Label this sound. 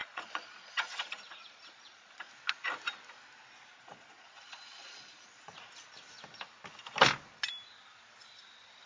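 ratchet wrench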